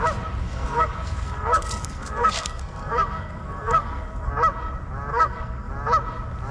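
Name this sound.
goose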